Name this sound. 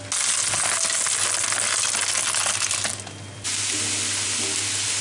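frying pancake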